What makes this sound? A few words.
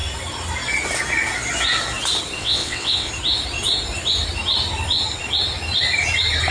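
bird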